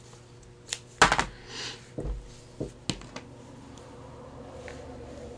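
Twine being cut with scissors: a sharp snip about a second in, then a few light handling clicks and a soft thump on the table.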